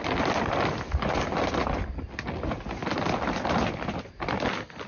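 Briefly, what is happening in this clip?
Large sheets of clear plastic sheeting rustling and crackling in irregular swelling bursts as they are pulled and spread over a shelter frame, with occasional sharp clicks and knocks.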